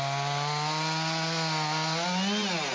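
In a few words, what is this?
chainsaw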